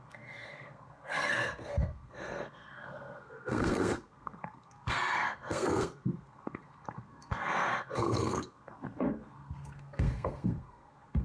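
A boy's loud, breathy gasps and exhales, four blasts about two seconds apart: he is reacting to the burning heat of hot Cheetos in his mouth. A few short knocks sound near the end.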